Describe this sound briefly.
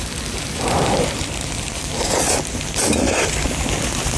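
Jjapaghetti noodles, sliced steak and green-onion kimchi sizzling in a hot black griddle pan.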